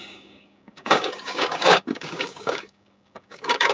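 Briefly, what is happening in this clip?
Tri-ang model train running on the track.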